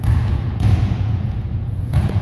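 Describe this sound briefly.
Basketball bouncing on a hardwood gym floor, a series of low thuds.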